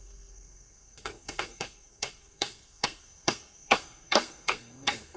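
Hammer driving nails into the wooden boards of a tree-house cabin: a run of sharp strikes at about two to three a second, starting about a second in. A steady high insect drone runs underneath.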